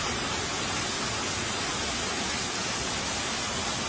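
Floodwater rushing: a steady, even rushing noise with no breaks.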